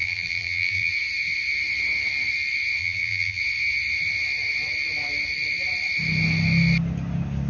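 Crickets trilling, one steady, unbroken high note. It stops about seven seconds in, and a low, steady hum begins just before that.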